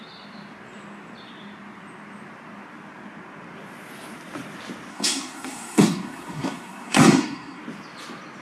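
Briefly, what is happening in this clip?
Peugeot 5008 tailgate being brought down and shut: after a quiet stretch, a few light knocks.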